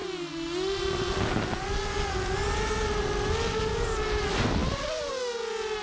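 FPV racing quad's brushless motors (Cobra 2204 2300kv spinning 5-inch props) whining, heard from the onboard camera. The pitch dips near the start as the throttle comes off, rises and holds steady, then dips again about four and a half seconds in after a brief rush of wind.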